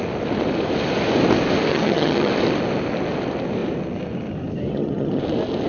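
Wind rushing over the camera microphone of a paraglider in flight just after launch, a steady rush of air that swells a little about one and a half seconds in and eases near the end.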